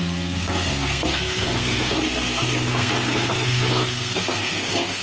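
Chopped onion, garlic, chilli and capsicum sizzling in oil in a kadai over a high flame, with a flat metal spatula stirring and scraping them across the pan.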